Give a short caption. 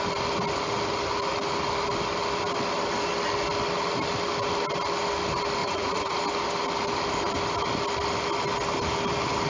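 Steady electrical whine and rumble of an EMU local train rolling slowly. Several fixed, unchanging tones sit over a noisy rumble.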